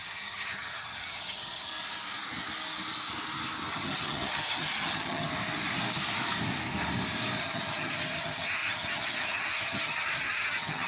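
Leaf blower running steadily, with several louder rushes of air in the second half.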